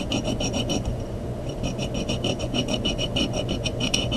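A watch pinion held in a collet being rubbed back and forth on a 400-grit diamond plate, a quick run of rasping strokes about five or six a second with a short pause about a second in. It is grinding excess material off the end of the pinion.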